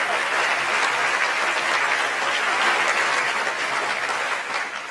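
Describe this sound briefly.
Audience applauding.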